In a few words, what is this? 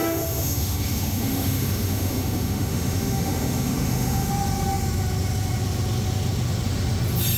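freight train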